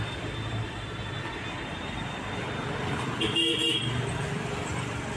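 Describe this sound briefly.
Steady road traffic noise.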